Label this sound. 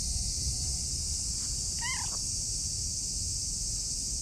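cat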